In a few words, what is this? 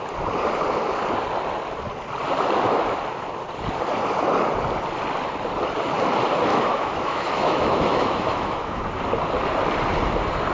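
waves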